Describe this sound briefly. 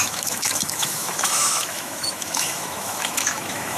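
Water splashing and lapping around a wels catfish over two metres long, held with its tail in the shallows beside an inflatable boat.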